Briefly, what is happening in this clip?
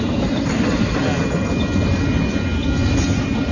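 Union Pacific intermodal freight train's container cars rolling past loudly, a steady rumble of steel wheels on the rails with a few scattered clacks.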